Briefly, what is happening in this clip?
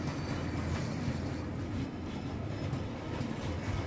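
Freight train wagons rolling past close by, their wheels clicking steadily over the rail joints over a continuous rumble.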